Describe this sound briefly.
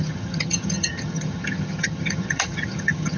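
Cat eating dry chicken and egg kibble from a glass plate: irregular soft crunching clicks as it bites and chews, with pieces clicking against the glass.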